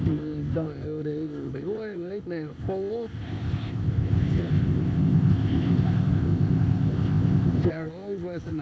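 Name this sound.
race car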